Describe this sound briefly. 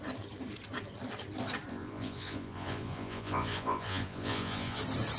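Wire whisk beating gram-flour batter in a bowl.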